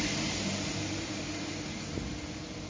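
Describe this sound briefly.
Street traffic.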